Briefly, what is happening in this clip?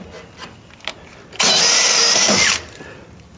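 Cordless drill boring into a wooden stud with a one-inch self-feed bit. It starts with a few short bursts.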